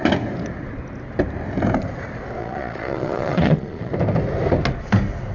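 Skateboard wheels rolling over concrete with a steady rumble, broken by several sharp clacks of boards striking the ground, about one every one to two seconds.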